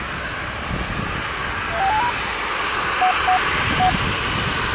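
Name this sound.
jet engine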